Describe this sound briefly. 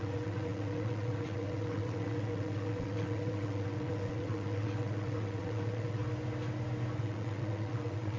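Whirlpool Supreme belt-drive top-load washer spinning at speed.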